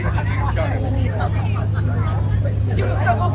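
Murmur of people's voices in the open over a steady low hum.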